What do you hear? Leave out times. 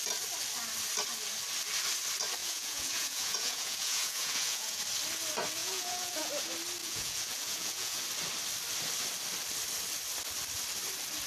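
Pad thai rice noodles sizzling in a steel wok as a metal ladle stirs and tosses them.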